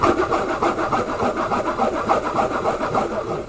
Sound effects > Objects / House appliances
Twirling swishes. Simulating a spinning top.